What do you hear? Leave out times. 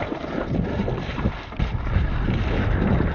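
Mountain bike riding fast down a dirt forest trail: wind buffeting the microphone over the rush of tyres on dirt, with frequent small knocks and rattles from the bike over the bumpy ground.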